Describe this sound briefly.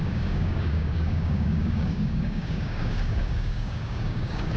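Sportfishing boat's engines running with a steady low rumble, with wind buffeting the microphone and water churning in the wake.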